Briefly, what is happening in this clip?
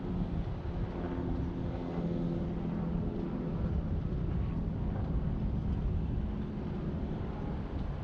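Steady low rumble of congested road traffic: a line of cars idling and creeping along a viaduct.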